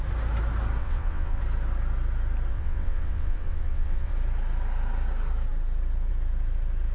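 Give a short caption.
A motorcycle being ridden along: engine and road noise under a heavy, steady low rumble of wind on the microphone.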